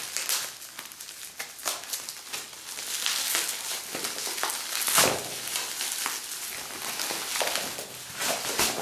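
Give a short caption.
Plastic courier mailer and bubble wrap being pulled apart and unwrapped by hand: irregular crinkling and rustling with frequent short crackles.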